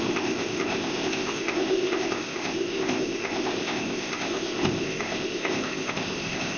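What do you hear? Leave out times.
Industrial programmable rope-sewing machine (733PLC/R) running a stitching cycle on a thick rope: a fast, steady mechanical chatter with a constant air hiss.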